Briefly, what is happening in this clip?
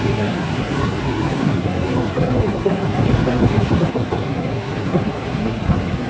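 Passenger train rolling along, heard from an open carriage window: steady wheel-on-rail running noise.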